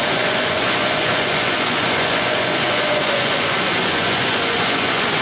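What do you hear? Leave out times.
Steady loud hiss-like factory machinery noise around a Fuji box-palletizing robot at work.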